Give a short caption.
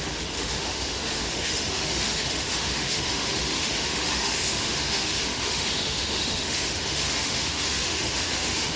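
Long rake of Indian Railways open freight wagons rolling past at speed: a loud, steady rumble of steel wheels on the rails.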